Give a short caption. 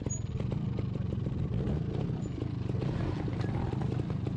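Beta trials motorcycle's single-cylinder engine running at low revs.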